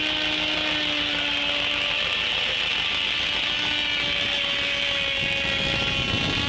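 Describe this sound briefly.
A 52-inch circular sawmill blade, belt-driven by a John Deere tractor, cutting through a walnut log: a loud, steady rasp of the saw in the cut with a whine that slowly drops in pitch as the blade takes the load.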